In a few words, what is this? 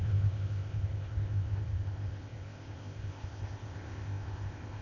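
tow truck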